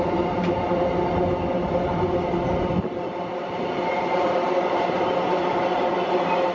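Diesel-electric freight train passing close by: a steady, loud drone of several held tones over the rumble of wheels on rail. The deep low rumble drops away suddenly about two and a half seconds in while the droning tones carry on.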